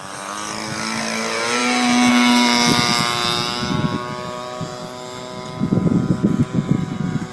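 Nitro glow-engine RC warbird flying a low pass: the propeller-driven engine note swells to its loudest about two and a half seconds in, then fades as the plane climbs away. Gusty low rumbling follows near the end.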